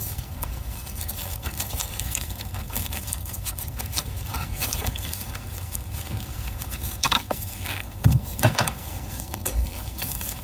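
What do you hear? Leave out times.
Scattered sharp clicks and knocks of hands and tools handling plastic parts in an engine bay, over a low steady hum.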